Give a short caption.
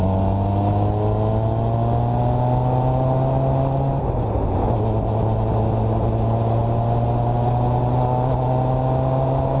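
Formula Mazda's 13B two-rotor rotary engine running hard on track.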